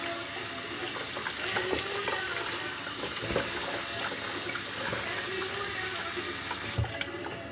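Kitchen tap running into a sink, the water splashing over a whole mackerel being rinsed by hand in a plastic colander, with a few light knocks of handling. The running water cuts off about six and a half seconds in.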